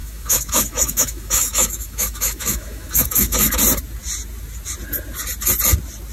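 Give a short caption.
Pencil scratching on lined notebook paper in many quick, short strokes, faint and irregular, as hair is sketched in.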